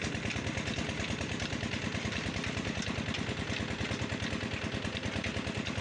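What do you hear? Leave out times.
Engine driving a large band-saw sawmill through a shaft and pulleys, running steadily with an even, rapid beat while the band saw cuts wooden planks.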